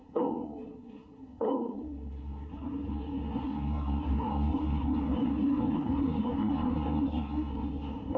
Nant, France - Wind and antenna
Wind in an antenna slams the line. Recorded with a mono contact microphone.